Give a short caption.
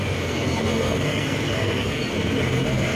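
Steady mechanical hum with an even hiss, unchanging throughout.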